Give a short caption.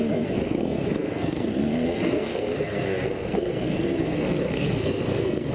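A 2003 Honda CR250 two-stroke single-cylinder motocross engine heard close up from on the bike, revving up and down hard as it is ridden round a dirt track.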